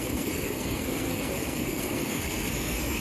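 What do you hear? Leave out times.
Muddy, swollen creek rushing steadily as a constant wash of flowing water, with a couple of brief clicks.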